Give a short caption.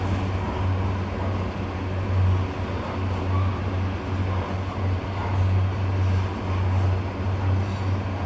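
Coal hopper cars of a freight train rolling past in a steady, continuous rumble of wheels on rail.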